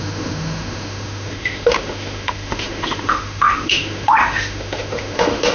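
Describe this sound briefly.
Water dripping off a small wooden model boat into bathtub water, with light handling knocks as the hull is turned over.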